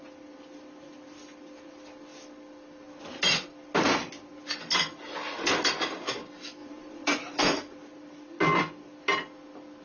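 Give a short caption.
Pieces of thin sheet steel clanking and clattering against metal as they are handled and set down.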